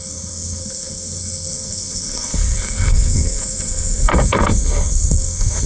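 Steady high-pitched buzzing of an insect chorus in the grass. About four seconds in come three quick sharp knocks, as things are handled at a wooden camp table.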